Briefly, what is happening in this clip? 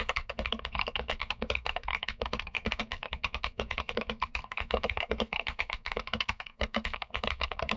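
Continuous fast typing on a modded RK61 60% mechanical keyboard fitted with WS Morandi linear switches and MT3-profile keycaps.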